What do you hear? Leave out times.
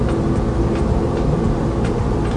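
A steady mechanical hum with several constant tones over a low rumble.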